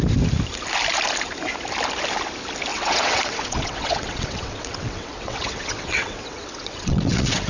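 Water sloshing and splashing around a man wading out through shallow water to set an eel net, with low gusts of wind buffeting the microphone near the end.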